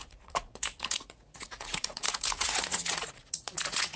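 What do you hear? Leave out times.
A foil blind-box bag with a vinyl Dunny figure inside being crinkled and handled close to the microphone for ASMR.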